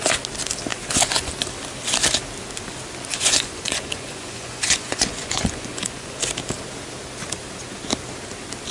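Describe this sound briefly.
Soft Sbabam Melmito slime being stretched, folded and kneaded by hand, giving irregular sticky crackles and small pops as it pulls apart and presses together.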